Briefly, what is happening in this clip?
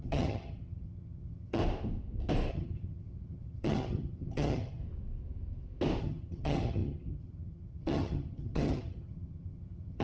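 Rattan sword striking a pell post in repeated snap shots.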